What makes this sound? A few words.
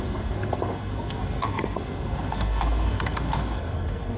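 tool clicks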